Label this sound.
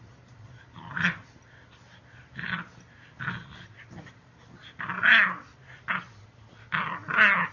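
dog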